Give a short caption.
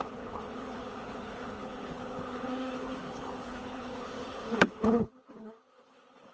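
A mass of honeybees buzzing steadily, a low hum with a clear pitch.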